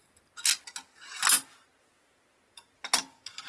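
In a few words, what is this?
marble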